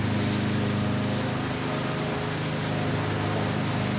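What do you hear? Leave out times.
A steady low mechanical drone, like a motor running, swelling and fading slightly.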